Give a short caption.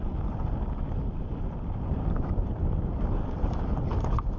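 Mountain bike rattling and knocking as its tyres roll and crunch over a loose, rocky dirt trail, with a steady low rumble of wind on the microphone. Irregular sharp knocks from the bike hitting stones come throughout.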